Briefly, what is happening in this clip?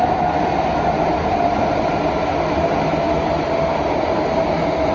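Prague Metro train running through a tunnel: a steady rumble of wheels on rail, with a motor whine that slowly falls in pitch as the train slows toward a station.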